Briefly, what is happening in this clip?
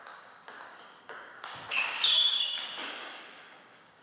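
Table tennis ball clicking sharply off paddles and the table in quick rallies, with short pauses between points.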